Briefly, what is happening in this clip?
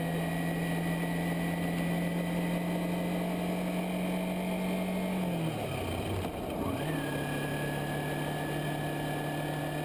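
Kawasaki Ninja 250R parallel-twin engine running at steady road speed under a haze of wind and road noise.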